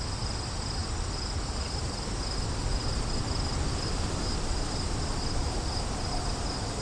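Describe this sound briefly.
Crickets chirping in a steady, fast-pulsing chorus.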